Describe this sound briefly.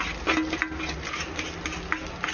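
Cooked rice being scraped from a stainless steel bowl into a hot wok of butter, oil and garlic, with a utensil scraping and clinking irregularly against the metal and a faint sizzle underneath.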